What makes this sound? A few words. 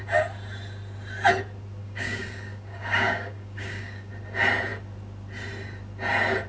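breathing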